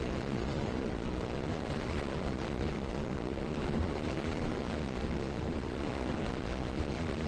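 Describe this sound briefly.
New York City subway train running through the station: a steady, loud rumble and rattle of wheels on the rails, echoing in the tunnel.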